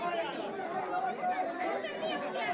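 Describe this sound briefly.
A group of men singing a Pahadi folk chant together in long held notes, mixed with crowd chatter.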